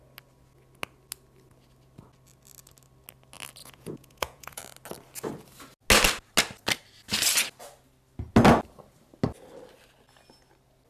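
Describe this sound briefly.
Leatherworking handling sounds: scattered clicks, scrapes and sharp knocks from tools and leather pieces being worked.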